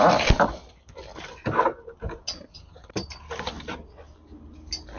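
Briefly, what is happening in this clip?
Irregular scrapes, clicks and rustles of hands working a thin wire along the metal frame under a golf cart.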